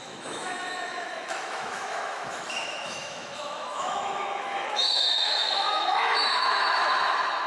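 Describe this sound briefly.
Basketball game in an indoor sports hall: the ball bouncing on the court, with players' and spectators' voices.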